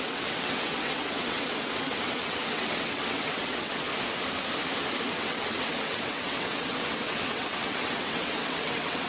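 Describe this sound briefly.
Small waterfall pouring into a rock pool.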